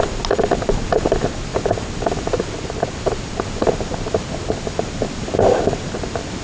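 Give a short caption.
Muffled underwater sound through an action camera's waterproof housing.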